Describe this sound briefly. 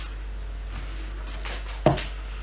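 Light handling sounds on a wooden tabletop: a soft brushing early on as marshmallows are pushed aside.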